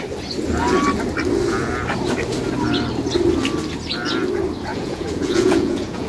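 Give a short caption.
Domestic pigeons cooing steadily in low, pulsing phrases.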